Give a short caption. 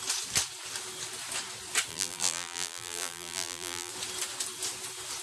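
Water rushing and spraying along the side of a pole-and-line tuna boat over a steady hum, with frequent sharp slaps as tuna are flung onto the deck.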